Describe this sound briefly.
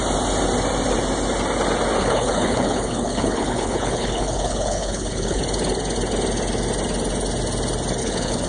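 Steady, loud din of heavy diesel drilling machinery: a Ditch Witch JT60 horizontal directional drill rig running during a hard-rock bore, with its air-driven down-hole hammer setup.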